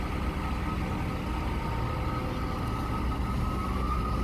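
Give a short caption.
Class 158 diesel multiple unit passing over a level crossing close by.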